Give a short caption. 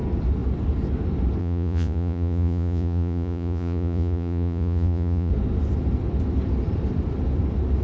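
Steady low rumble inside the passenger cabin of a De Havilland Canada Dash 8-400 turboprop airliner during pushback.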